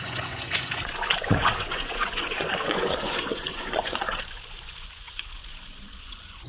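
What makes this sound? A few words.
cement mixing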